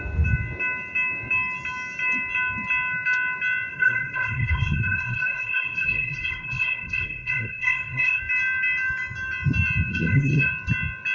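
Railroad grade-crossing bell ringing in rapid, evenly repeated dings, then cutting off suddenly near the end. Low rumbles sound underneath a few times.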